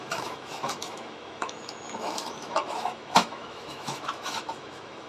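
Scissors snipping through the packing tape of a cardboard parcel box: a scattering of soft clicks and cuts, with one sharper click a little past the middle.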